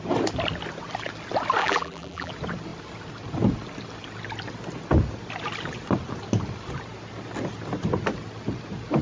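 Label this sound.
canoe paddling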